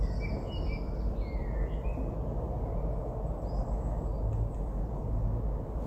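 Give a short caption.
Wild birds singing.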